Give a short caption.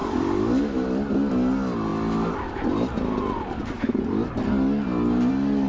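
2005 Yamaha YZ250 two-stroke single-cylinder dirt bike engine revving up and down over and over under changing throttle on rough trail, with scattered knocks from the bike over rocks.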